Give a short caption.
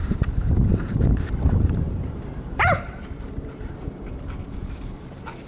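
Hunting hound giving short, high-pitched barks, about five of them at irregular intervals.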